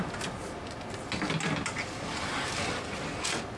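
Countertop oven being loaded: clicks and clatter as the oven's tray and parchment paper are handled, a cluster about a second in, a soft sliding sound after it, and a sharp click near the end.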